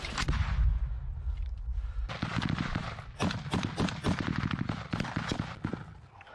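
Close rifle fire in a firefight. One loud shot comes under half a second in, with a low rumble after it. Rapid strings of shots follow from about two and a half seconds in through the middle, fired in quick succession.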